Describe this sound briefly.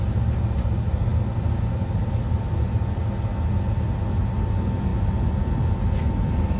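Cabin sound of a Queensland Rail NGR 700 Series electric multiple unit under way: a steady low rumble of the wheels and running gear.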